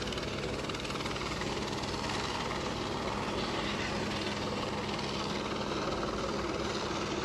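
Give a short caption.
A steady engine drone, loud and unchanging, with the murmur of a crowd underneath.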